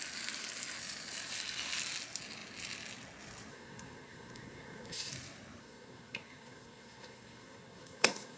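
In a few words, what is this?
frying egg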